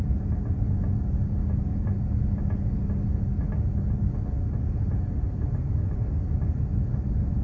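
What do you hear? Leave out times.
Container ship under way: a steady low rumble with a constant low hum running through it, unchanging throughout.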